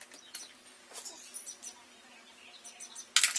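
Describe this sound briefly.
Small craft items clicking and clattering as a child's hands rummage through a bowl of supplies: a few separate sharp clacks among lighter ticks.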